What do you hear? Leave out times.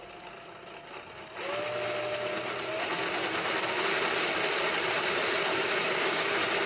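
Cordless drill driving a Lego V12 engine model, its motor whining as the plastic gears, fan and pistons spin.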